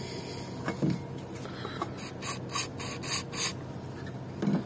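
Rubber-gloved hand working a car's thermostat housing back and forth to free it from the engine: a few light knocks, then a run of about five short scraping rubs, and a louder knock near the end.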